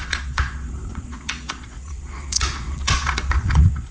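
Hard plastic clicking and tapping as the battery compartment cover on the underside of a toy RC car is handled and pressed into place, a scattering of sharp clicks with the two loudest about two and a half and three seconds in.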